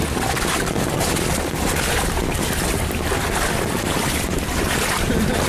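Heavy rain pouring down in a steady hiss that surges and eases, with wind noise on the microphone.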